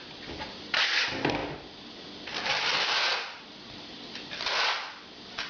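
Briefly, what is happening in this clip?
Notched steel trowel scraping tile adhesive across the back of a tile in repeated strokes.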